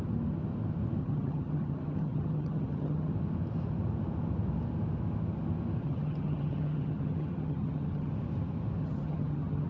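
Steady engine and tyre rumble heard from inside a truck cab cruising at motorway speed.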